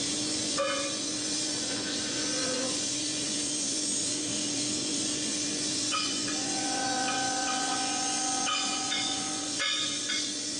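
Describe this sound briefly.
The spindle of a five-axis CNC router, an HSD HS652 head, milling a wooden impeller. It gives a steady whine over the hiss of the cutter in the wood.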